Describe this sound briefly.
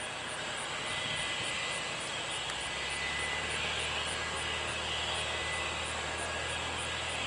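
Airbus H135 (Eurocopter EC135) helicopter idling on the ground after landing: steady turbine whine and rotor noise.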